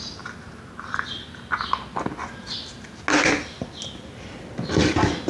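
Handling noises at a workbench: scattered small clicks and rustles of a drone motor and its wires being handled, with a sharper knock about three seconds in and a quick cluster of knocks about four and a half seconds in.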